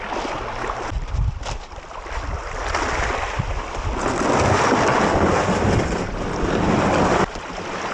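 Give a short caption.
Wind buffeting the microphone, with small waves lapping on a cobble shore and around a sea kayak.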